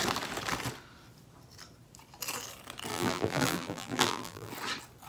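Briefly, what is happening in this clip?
Close rustling and crinkling handling noise in two stretches, as the wig is pulled and adjusted by hand and items in a box are rummaged through.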